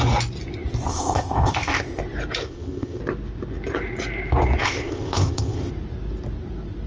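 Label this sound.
paper cutter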